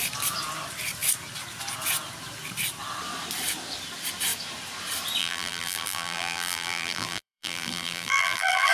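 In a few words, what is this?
rooster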